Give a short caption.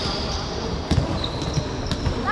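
Futsal game in a sports hall: players' shouts and calls echoing, with the ball's kicks and bounces on the court as scattered sharp knocks.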